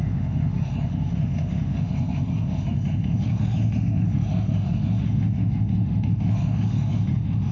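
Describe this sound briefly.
RC rock crawler driving, a steady low rumble with a faint whine that wavers in pitch as the throttle changes.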